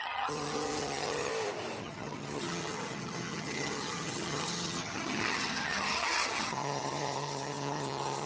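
Lifted mega mud trucks' engines revving hard under full throttle, the pitch climbing and falling, in a string of short clips that change abruptly from one truck to the next several times.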